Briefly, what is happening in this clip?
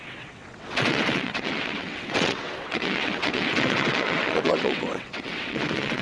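Sustained machine-gun and rifle fire of a firefight, running almost without a break apart from short lulls.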